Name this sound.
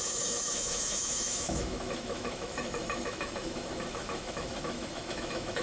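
steam boiler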